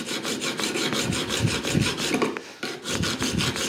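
Hand file worked in quick, even strokes across the edge of a hardened-steel card scraper cut from an old handsaw blade, with a brief break about three seconds in. The filing dresses the ground-cut edges and takes off their burr.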